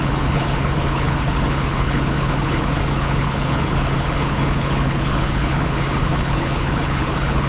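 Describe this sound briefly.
Helicopter in flight: a loud, steady drone with a strong low hum under a wide, even hiss, unchanging throughout.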